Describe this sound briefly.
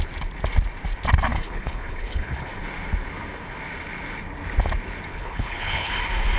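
Mountain bike riding down a dirt trail: wind buffeting the camera microphone, knobby tyres rolling over dirt, and the bike rattling and knocking over bumps.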